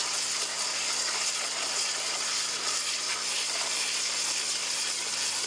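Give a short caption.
Hot-water pressure washer jet from a 0-degree nozzle blasting caked mud off a steel excavator track: a loud, steady hiss.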